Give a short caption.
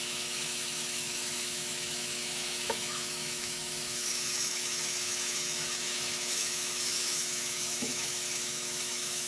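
Thin slices of meat sizzling steadily on an electric grill plate over a steady hum, with a few sharp clicks as a metal fork knocks against the grill while turning them.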